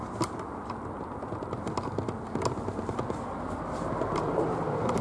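Footsteps on a stony path: irregular scuffs and clicks over a steady low rush of noise.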